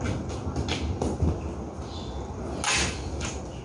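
Brown packing tape being pulled off its roll and stuck onto a cardboard box: a sharp snap at the start, a few small crackles, and a loud short rip about two and a half seconds in.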